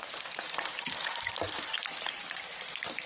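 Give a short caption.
Battered frog pieces deep-frying in foaming hot oil in a wok, with a steady irregular crackling and popping.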